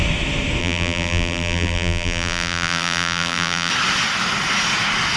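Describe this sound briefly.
Twin TF34 turbofan engines of an A-10 Thunderbolt II running at taxi power with a steady high whine.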